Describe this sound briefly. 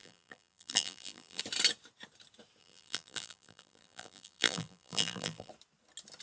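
Metal parts being handled on a workbench: an aluminium housing, screws and tools.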